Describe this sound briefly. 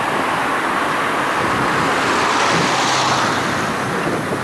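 Diesel buses running in town traffic.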